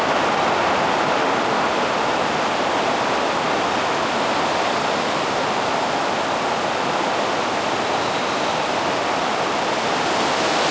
Wind blowing through cottonwood trees on a hot June day in a canyon in Grand Staircase/Escalante National Monument, Utah. This recording is a combination of three recordings I made with a Tascam DR-40. I cut out any mic noise and removed some of the lower frequencies to reduce mic noise. You can hear the leaves clattering together pretty well, and no cars or airplane noise.
ambience, breeze, canyon, cottonwoods, desert, field-recording, nature, trees, weather, wind